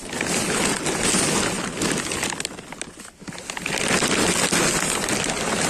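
Plastic sheeting crinkling and rustling as it is handled close to the microphone, with a brief lull about three seconds in before the crinkling picks up again.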